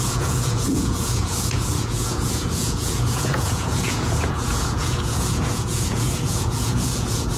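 Whiteboard eraser wiping across a whiteboard in quick, faint back-and-forth strokes, about four a second, with a small click about one and a half seconds in.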